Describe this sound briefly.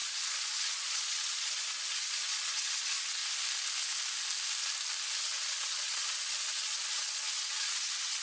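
Cubed chicken breast frying in hot olive oil in a stainless steel sauté pan: a steady, a little loud sizzle as the meat sears undisturbed.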